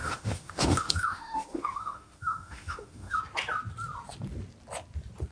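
Five-week-old German Shorthaired Pointer puppies whimpering and squeaking in many short, high cries that fall in pitch, with scattered sharp clicks between them.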